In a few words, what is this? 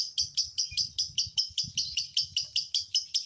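lovebird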